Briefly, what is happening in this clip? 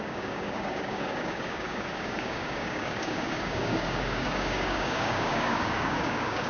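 A Scania fire truck driving past, its engine and tyres making a steady rumble.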